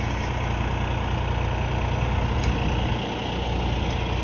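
Semi-truck diesel engine idling steadily, a low even hum, with a couple of faint clicks.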